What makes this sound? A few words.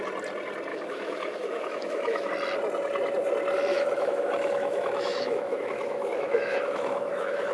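boat engine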